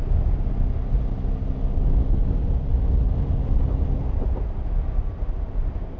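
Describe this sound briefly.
Yamaha Tracer 9 GT's three-cylinder engine running under way, holding a steady note.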